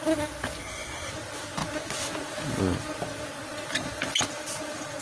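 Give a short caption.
Asian honey bees (Apis cerana) buzzing steadily around freshly cut honeycomb.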